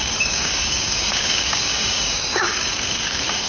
種瓜路 桃米里, Puli Township - bamboo forest
Sound of insects, Frogs chirping, bamboo forest
Zoom H2n MS+XY